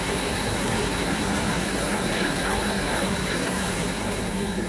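Diesel engine of a 50 kVA generator set running at steady speed, a constant even hum.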